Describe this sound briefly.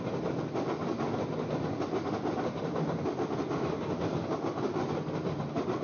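A freight train loaded with long welded rail rolls steadily past. Its flatcars' wheels rumble and clatter over the track, with a few brief high-pitched wheel squeals.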